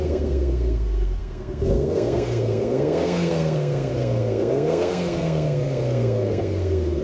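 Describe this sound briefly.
Mitsubishi Lancer Evolution X's turbocharged four-cylinder blipped again and again at standstill through a Greddy Spectrum Elite exhaust and test pipe, each rev rising and falling back to idle.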